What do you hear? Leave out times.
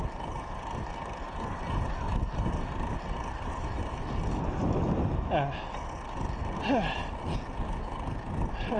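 Wind rumbling on a bicycle-mounted GoPro's microphone while riding along a road.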